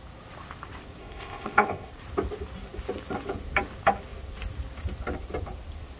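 Wooden beehive boxes being handled and set down, knocking together in a handful of sharp wooden knocks, the loudest about one and a half seconds in.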